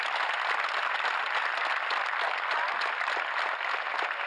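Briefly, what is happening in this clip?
A large audience applauding, with one pair of hands clapping close to the microphone.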